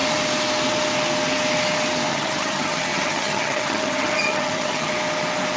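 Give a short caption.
Steady whooshing noise of a running machine.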